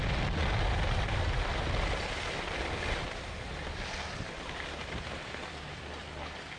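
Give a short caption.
Wind buffeting a body-worn action camera's microphone during a ski run, with a steady rushing hiss from skis sliding over the snow.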